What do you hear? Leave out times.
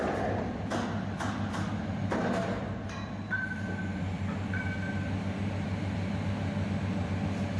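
Hitachi EX1200 high-reach demolition excavator running steadily, its diesel engine and hydraulics making a constant low rumble. A few sharp knocks and crunches come from its attachment working the building.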